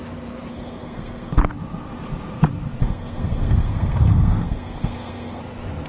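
Handling noise at a fly-tying vise: two sharp clicks about a second apart, then a low rumble lasting about a second and a half, over a faint steady hum.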